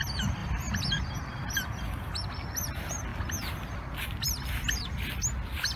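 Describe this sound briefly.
A group of smooth-coated otters chirping.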